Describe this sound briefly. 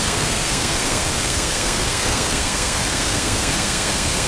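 Steady, even hiss of static noise, brightest in the high end, with no other sound.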